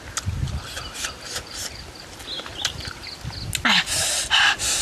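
Close-up eating sounds of grilled fish: wet lip smacks and mouth clicks while chewing, with two louder sucking sounds near the end.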